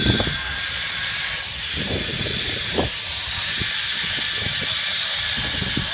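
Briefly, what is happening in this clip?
Zipline trolley pulleys running along a steel cable at speed.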